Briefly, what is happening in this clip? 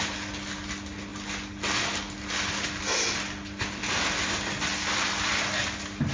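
Plastic wrapping rustling and crinkling in irregular bursts as a bicycle saddle is unwrapped, over a faint steady hum.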